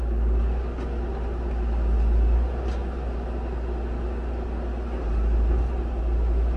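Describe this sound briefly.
Hyundai R170W wheel excavator's diesel engine running under hydraulic load as the boom swings and the bucket digs into soil, with a steady low rumble.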